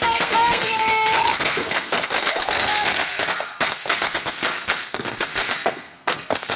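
A long string of 4,000 firecrackers going off in fast, continuous popping, with a short lull about six seconds in.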